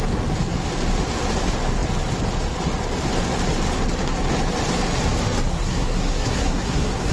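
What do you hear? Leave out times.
Heavy rain beating on a moving car, heard from inside the cabin as a loud, steady hiss and patter.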